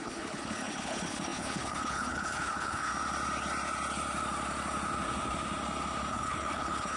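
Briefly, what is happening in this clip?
2010 Cummins ISB 6.7-litre inline-six diesel engine running out of the truck, idling steadily while its oil pressure is shown on a gauge.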